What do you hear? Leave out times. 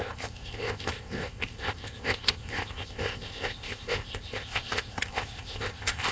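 Close-up chewing and crunching of raw vegetables and pods, many small irregular wet clicks and crackles, over a steady low hum.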